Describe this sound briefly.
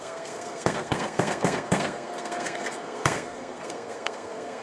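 A run of irregular clicks and knocks over a steady hiss.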